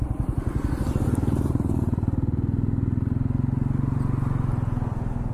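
TVS Ronin 225's single-cylinder engine running steadily at low road speed.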